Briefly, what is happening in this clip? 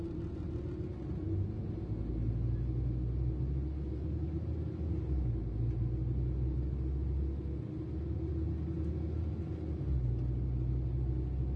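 Scania N230UD OmniCity double-decker bus under way, heard from inside the cabin: its diesel engine drones steadily, the low note stepping up or down several times as engine speed changes, with road noise underneath.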